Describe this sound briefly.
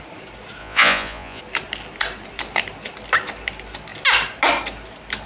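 Fingers working glossy slime in a small plastic cup: irregular short sticky squelches and squeaks.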